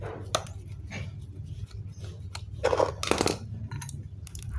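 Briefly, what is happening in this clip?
Screwdriver working the cover screws out of a Daihatsu Zebra's carburetor, with irregular metal clicks and clinks of the tool and the carburetor parts being handled.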